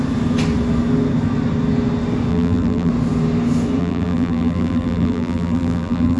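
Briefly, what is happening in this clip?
Steady mechanical hum with several constant tones.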